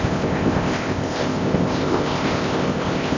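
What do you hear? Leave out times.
Motorboat under way: its engine hums steadily beneath wind buffeting the microphone and water rushing past the hull.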